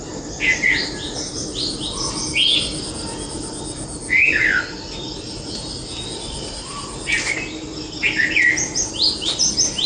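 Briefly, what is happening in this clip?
A metal spatula stirring and scraping pork and potatoes in a steel kadai.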